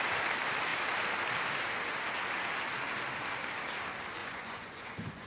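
Audience applauding, the applause fading away steadily; near the end a few low thumps sound through it.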